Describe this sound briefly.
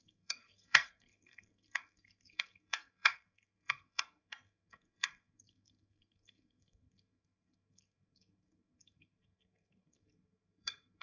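Metal fork clinking against a ceramic bowl as the cooked onion and pepper salad is tossed, with faint wet rustling of the dressed vegetables between the clinks. A couple of clicks come first.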